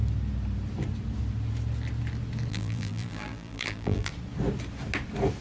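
Handling noise from an opened laptop being held and shifted by hand: a low rumble, then several light knocks and taps in the second half.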